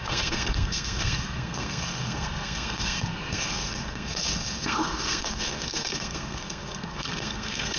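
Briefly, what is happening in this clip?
Rustling of paper inner sleeves and cardboard as vinyl LPs are slid out and handled, with scattered light taps and clicks.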